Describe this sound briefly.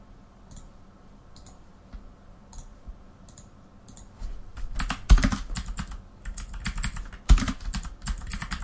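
Typing on a computer keyboard.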